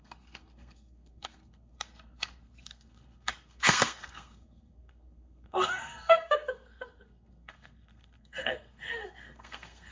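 Plastic parts of an electric gel ball blaster clicking as they are handled, then one short, loud firing burst from the blaster about three and a half seconds in, a sign that its battery holds some charge. A woman's startled exclamation and laughter follow.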